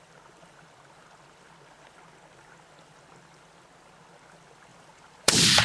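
A single rifle shot near the end, sudden and loud, its report ringing on and fading as it echoes off the hillside. Before it there is only a faint steady hiss.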